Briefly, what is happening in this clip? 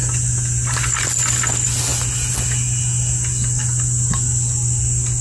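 Crickets chirping steadily in a continuous high-pitched trill, over a low steady hum and a few faint ticks.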